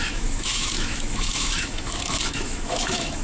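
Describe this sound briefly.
Dry coriander seeds poured into a stainless-steel mixer-grinder jar, pattering and rattling against the metal.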